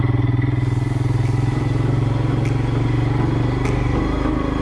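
Royal Enfield Himalayan's single-cylinder engine running steadily under load as the motorcycle climbs a steep, narrow road.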